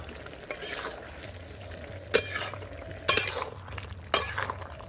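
Metal spatula stirring vegetable curry in a metal cooking pot, clinking and scraping against the pot about four times, over a faint steady sizzle of the simmering curry.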